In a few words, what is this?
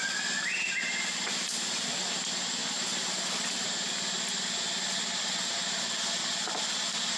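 macaque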